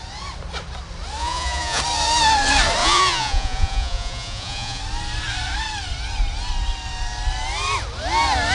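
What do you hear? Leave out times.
Mini 130 mm FPV racing quadcopter's 1306 brushless motors and three-inch props whining.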